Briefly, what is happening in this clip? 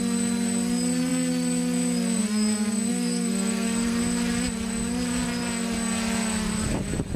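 Six electric motors and propellers of a DJI F550 hexacopter buzzing, heard from on board, the pitch wavering and shifting as the throttle changes in fast flight.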